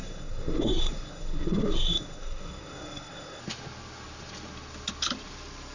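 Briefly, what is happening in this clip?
Citroën Saxo with a faulty exhaust.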